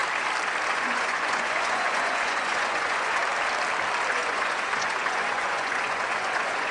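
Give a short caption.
A large theatre audience applauding steadily for the cast's curtain-call bows.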